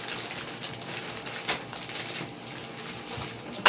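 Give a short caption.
A plastic courier pouch rustling and crinkling as hands handle it and pull a small box out of it.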